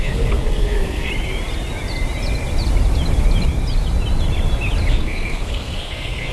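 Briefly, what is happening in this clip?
Low rumble of wind on the microphone.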